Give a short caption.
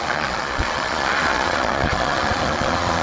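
VW Amarok's 3.0-litre V6 turbo-diesel running steadily at low revs as the ute crawls up a steep rocky hill climb. It grows louder as it approaches.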